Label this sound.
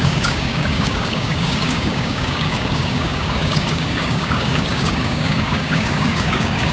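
stream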